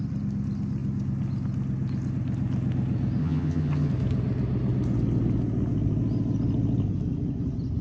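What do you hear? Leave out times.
A 2021 Ford F-150's loud 5.0-litre V8 running at low speed as the truck drives across the lot and past.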